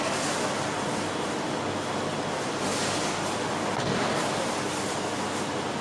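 Steady background hiss of a fast-food restaurant counter area, with one sharp knock about four seconds in that dies away quickly.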